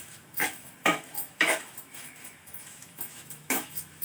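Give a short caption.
A steel spoon scrapes and clinks against a nonstick kadhai while it stirs and breaks up soft cooked dal.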